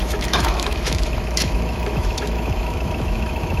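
A steady low rumble, with a few light clicks and knocks of metal cups and a coffee jug being handled on a table.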